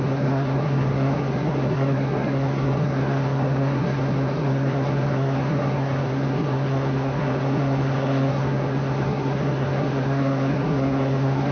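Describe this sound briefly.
Steady drone of a passenger ferry's engine heard on board: an unchanging low hum with fainter higher overtones over a hiss of noise.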